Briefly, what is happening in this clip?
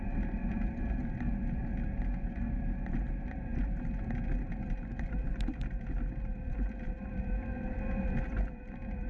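Urban Arrow electric cargo bike's Bosch mid-drive assist motor whining steadily under load on a hill climb, like a quiet milk-float, over a loud rumble of road noise carried up through the frame.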